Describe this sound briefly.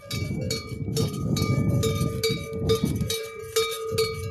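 Bells hung on a walking camel herd clanking and ringing irregularly.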